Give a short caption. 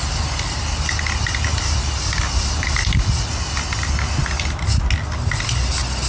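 Rust-Oleum Mirror Effect aerosol spray can hissing steadily as a thin coat goes onto the inside of an acrylic dome.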